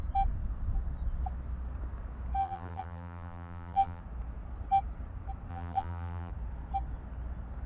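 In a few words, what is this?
metal detector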